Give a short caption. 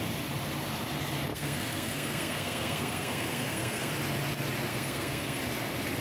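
Steady low drone and rumble from the vehicle moving a retired C151 train car slowly past at close range.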